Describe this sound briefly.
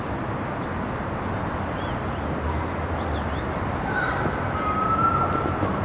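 Steady outdoor background noise.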